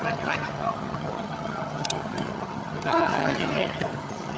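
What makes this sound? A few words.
football players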